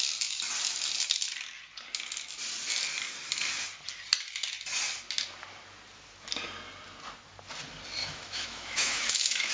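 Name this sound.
spray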